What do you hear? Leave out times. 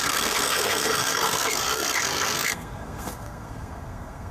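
A few light clicks.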